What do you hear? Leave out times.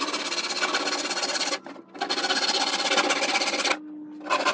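Cutting an opening in a plywood sheet.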